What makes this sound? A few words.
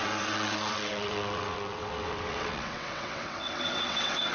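car horn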